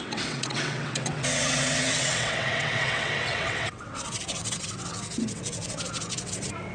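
Rusty bolt being worked out of a forklift axle bracket with an adjustable wrench: a few clicks, then a loud rasping scrape for about two seconds, then fast, even scraping strokes that stop near the end. A steady low hum runs underneath.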